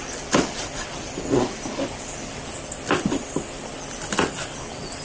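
A kitchen knife slicing on a plastic cutting board, giving a few sharp taps spaced one to two seconds apart. The loudest tap comes about half a second in and two more come later.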